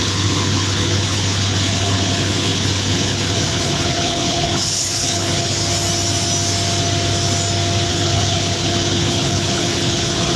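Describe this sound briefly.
Biesse Rover C6 CNC machining centre machining a wooden panel.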